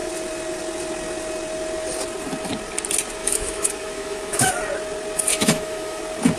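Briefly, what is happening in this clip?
Steel brackets and parts knocked, scraped and clinked together while being fitted to a small pulley-driven air compressor on a steel welding table.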